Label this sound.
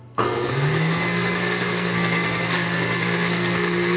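blender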